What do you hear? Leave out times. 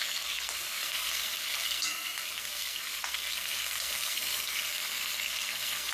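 Chicken pieces and sliced onions sizzling steadily in hot fat in a metal pot as they brown and the onions cook down toward caramelizing. A stirring utensil scrapes and clicks against the pot now and then.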